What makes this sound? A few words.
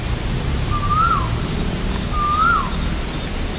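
bird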